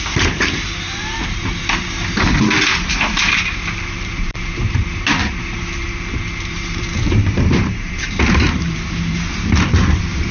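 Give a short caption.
Dennis Elite 6 bin lorry's diesel engine running steadily at the kerb while wheelie bins are wheeled onto and emptied by the Terberg OmniDEL rear bin lift, with repeated knocks and clatters of the plastic bins and lift.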